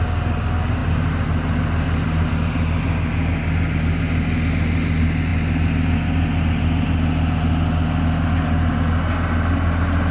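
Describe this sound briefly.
Heavy vehicle engine running steadily with a deep hum, with fainter higher tones coming and going over it.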